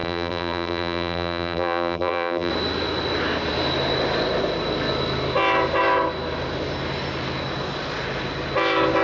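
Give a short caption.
Diesel freight locomotives passing with a loud rushing rumble of engines and wheels.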